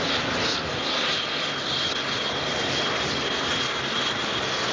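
Super stock pulling tractor's turbocharged diesel engine running at full power under load, pulling the weight sled down the track. A steady high whistle rides over the engine noise from about a second in.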